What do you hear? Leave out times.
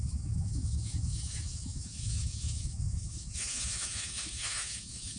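A steady high hiss over a low rumble, broken by rustling and scattered short clicks as a man handles a cloth bag and fishing gear on wet mud.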